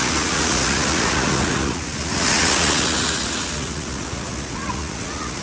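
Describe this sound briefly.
Heavy storm surf breaking against a seawall and pier.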